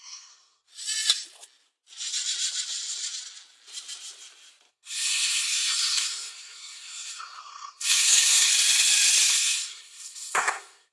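Lego Mindstorms NXT servo motors whirring through their plastic gear trains as the tracked robot drives and works its can-gripping arm. They run in about six stop-start bursts of one to two seconds each, the longest and loudest about two-thirds of the way through, with a sharp click near the end.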